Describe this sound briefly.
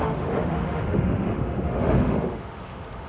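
Fighter jet in flight, its engine noise loud and low, swelling in waves.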